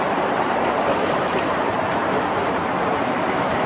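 Flexity Outlook streetcar rolling away along its track: a steady rushing rolling noise with a thin, steady high tone over it.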